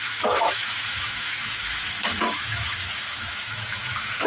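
Onions and spices frying in a little oil and water in a nonstick pan: a steady soft sizzle, with a slotted spatula stirring through it. There are two brief louder sounds, about half a second in and a little after two seconds.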